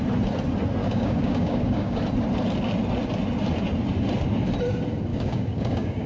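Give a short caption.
Miniature narrow-gauge passenger train running past, a steady rumble and hum with its wheels clicking over the rail joints.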